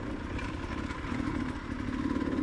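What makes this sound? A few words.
dirt bike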